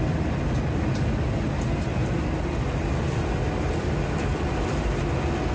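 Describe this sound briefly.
Heavy diesel construction machinery running steadily with a low, droning engine hum.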